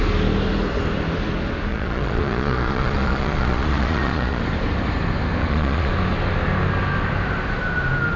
Traffic Sound, Traveling by train
Binaural recordings
Sony PCM D50 + Soundman OKM II